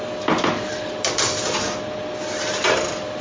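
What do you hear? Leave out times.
Metal baking trays being put into an oven.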